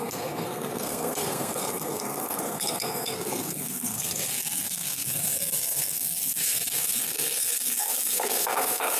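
Butter sizzling in a hot frying pan, then egg-soaked bread slices frying in it, the sizzle growing louder. Metal tongs click against the pan a few times. The sound cuts off abruptly just before the end.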